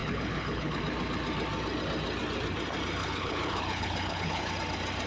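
Diesel engine of a John Deere 450J crawler dozer idling steadily, with a faint steady whine above the low engine hum.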